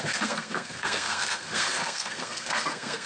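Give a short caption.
Footsteps and scuffs on a concrete path, an irregular run of short taps and shuffles over a light hiss.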